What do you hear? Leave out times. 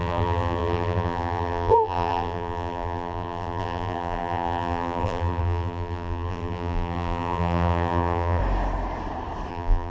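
Steady wind and road rumble picked up by a chest-mounted action camera on a moving bicycle, with cars passing and swelling in level now and then.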